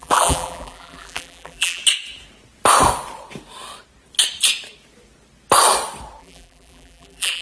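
A kitten hissing three times, each a sudden sharp hiss that fades over about a second. Pairs of quick sharp clicks come between the hisses.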